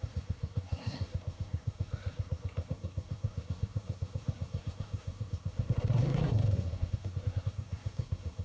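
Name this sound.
engine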